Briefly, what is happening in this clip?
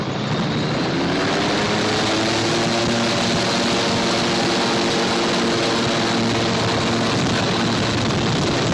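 Gyrocopter's engine and propeller running under a loud rush of wind on the microphone.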